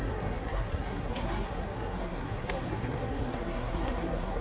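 Steady rushing restaurant background noise, with a few faint clinks of cutlery against a plate, one with a short metallic ring near the start.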